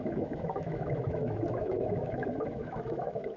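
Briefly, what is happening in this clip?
Scuba regulator exhaust bubbles heard underwater.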